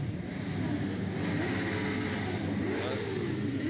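Sport motorcycle and car engines being revved as they pass along a street, the engine pitch rising and falling several times over a steady rumble.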